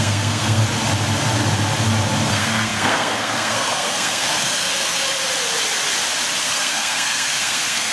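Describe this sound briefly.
Fountain water jets spraying and falling back into a pool: a steady rushing hiss of water.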